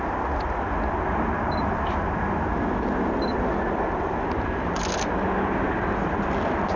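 Twin-engine jet airliner on final approach with its gear down, its engines giving a steady rushing rumble at approach thrust. A few short clicks sound just after the start and again about four and a half seconds in.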